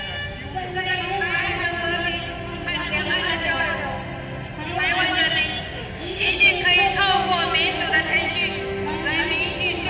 Election party, The speech of the opposition, Rode NT4+Zoom H4n